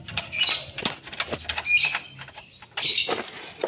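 Scattered sharp metallic clicks and clinks as the lock nut is fitted onto a new rear wheel hub bearing, with a few short high-pitched chirps.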